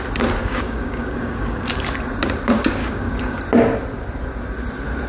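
Soaked rice and its soaking water poured from a bowl into a pot of boiling water, splashing and bubbling, with a few sharp knocks, the loudest about three and a half seconds in.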